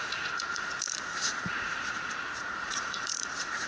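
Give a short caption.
Hand socket ratchet clicking in short bursts of back-strokes as bolts on a differential housing are turned.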